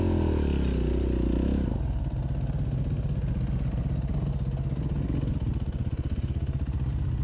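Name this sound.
dirt bike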